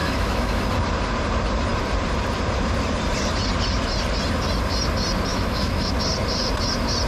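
Steady low rumble, with a rhythmic high-pitched insect chirping of about three pulses a second starting about three seconds in.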